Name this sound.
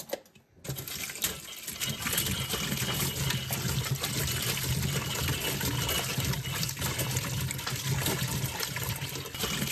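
water tap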